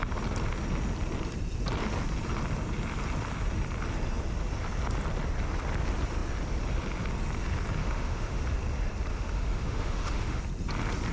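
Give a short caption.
Wind buffeting a GoPro 9 action camera's microphone during a fast mountain-bike descent, over a steady rush of tyres rolling on a loose gravel trail and the bike rattling.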